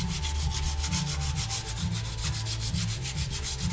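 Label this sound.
surface rubbing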